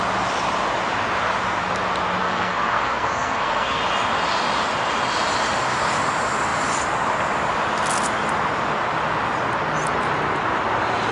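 Steady roar of distant city traffic, with a faint high chirp twice.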